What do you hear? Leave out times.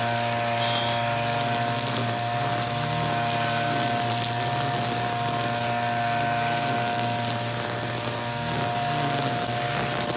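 Petrol brush cutter engine running steadily while its trimmer line cuts tall grass.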